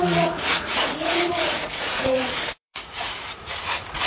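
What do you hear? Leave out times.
Putty knife scraping white plaster filler across a wall, a run of short rasping strokes.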